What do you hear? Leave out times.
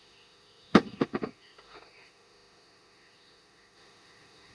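Steady, high chirring of insects in the grass.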